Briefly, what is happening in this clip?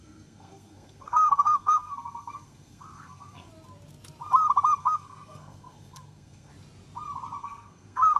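Zebra dove (perkutut) singing.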